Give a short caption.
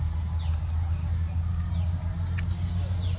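Birds chirping in woodland: short, high, downward-falling chirps scattered throughout.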